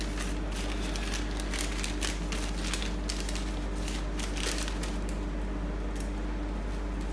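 Clear plastic parts bag being handled, crinkling and rustling in short irregular scrapes, over a steady low electrical hum.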